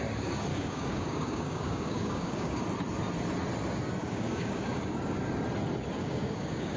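Steady, loud engine and road noise from heavy fuel tanker trucks running past on a road.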